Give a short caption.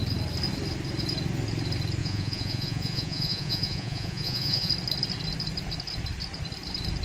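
Insects chirping in a fast, high, pulsing trill with short breaks, over a low steady rumble.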